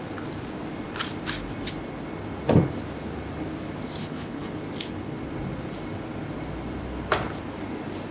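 Butcher's knife working through a slab of raw wagyu beef on a wooden block: a few light clicks of the blade, a heavier thump about two and a half seconds in and another about seven seconds in, over a steady background hum.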